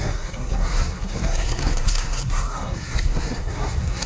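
Wind noise on an action camera's microphone and the rumble of mountain bike tyres on a dirt trail at speed, with frequent short clicks and rattles from the bike over the rough ground.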